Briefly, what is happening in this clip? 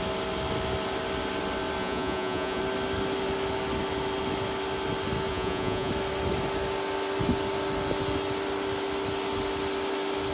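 Electric pressure washer running steadily, a motor-and-pump hum with a few held tones, under the even hiss of a 20-inch stainless steel surface cleaner's spinning spray bar blasting concrete.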